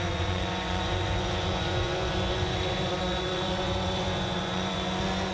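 DJI Phantom 4 quadcopter in flight: the steady, loud buzzing whine of its four motors and propellers, many tones sounding at once over a low hum, with a slight shift in pitch about five seconds in.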